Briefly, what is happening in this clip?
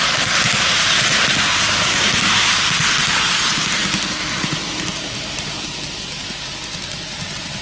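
TOMIX N-gauge Kintetsu 80000 series Hinotori model train running on its track: a steady hiss of metal wheels rolling on the rails and the motor running.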